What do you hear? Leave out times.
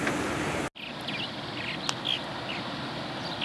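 Steady low outdoor rumble of wind on the microphone and faint engine hum from passing river barges.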